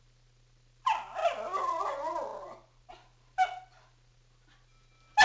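Schnauzer barking excitedly: a long, wavering howl-like call, then two short barks, the last one the loudest.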